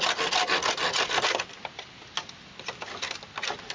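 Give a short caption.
Hand saw cutting through green bamboo slats in rapid back-and-forth strokes. The sawing comes in several spells, broken by short pauses.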